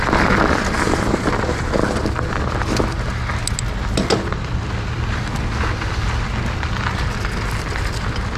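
Mountain bike tyres rolling and crunching over frozen snow, under a steady low rumble. Two or three sharp knocks about three and a half seconds in.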